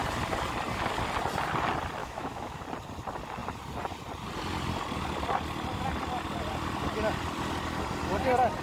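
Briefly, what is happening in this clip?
Steady motorcycle riding noise: engines running at road speed, with wind rushing over the microphone.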